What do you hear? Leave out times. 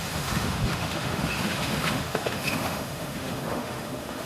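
Chevrolet Colorado ZH2 hydrogen fuel-cell pickup rolling slowly over a rough dirt trail: a steady rumble of tyres and suspension with scattered knocks and clatters.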